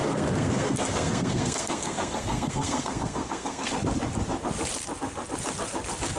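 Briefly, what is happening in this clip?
Train of heritage passenger carriages rolling past on the track, wheels rumbling and clicking over the rails.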